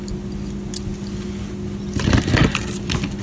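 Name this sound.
paint scraper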